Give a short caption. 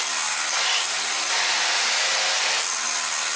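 Power drill with a long masonry bit boring into a poured concrete wall through a pre-drilled wooden upright, making the pilot hole for a Tapcon concrete screw.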